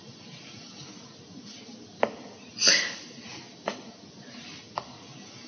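Stylus tip on an iPad's glass screen: four light clicks of the tip touching down, with faint rubbing as strokes are drawn. A short hiss comes about two and a half seconds in.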